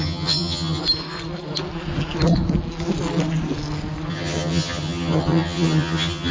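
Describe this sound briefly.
Swarm of giant honeybees buzzing steadily around their nest, with scattered sharp clicks and knocks over the buzz.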